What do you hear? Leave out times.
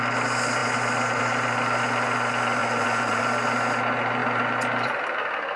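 A Jet metal lathe turning down a steel axle flange: a steady motor hum under a rough cutting noise. The steel is hard on the bits and may be lightly heat-treated chrome moly.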